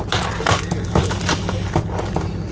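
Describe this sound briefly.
Plastic shrink-wrap being torn and peeled off a Blu-ray case, crinkling in irregular bursts, mixed with sharp clicks and taps of the hard plastic case being handled.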